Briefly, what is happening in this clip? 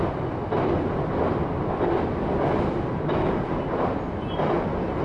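Running noise inside a JR East E131 series 0 electric train under way between stations: a steady rumble of wheels on rails, with many short knocks from the track.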